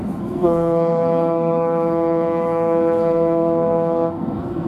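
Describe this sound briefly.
Royal Wing's ship whistle sounding a farewell to a departing ferry.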